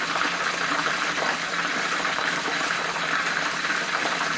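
Chicken wings deep-frying in hot oil in a pot: a steady sizzle with dense crackling.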